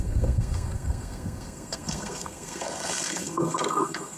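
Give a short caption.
Scattered knocks, taps and rustling from handling on a kayak, as a caught smallmouth bass is unhooked and a plastic fish-measuring board is picked up and moved.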